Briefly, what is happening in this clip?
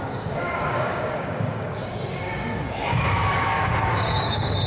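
Youth basketball game on a hardwood gym court: a ball bouncing, players' and spectators' voices, and scattered thuds and shoe noises. Everything echoes in the large hall.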